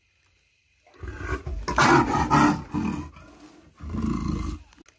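A leopard growls loudly in two bursts: a rough growl of about two seconds starting a second in, then a shorter one about four seconds in.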